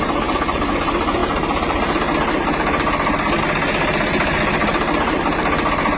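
Tractor engine idling steadily with a fast, even knocking clatter.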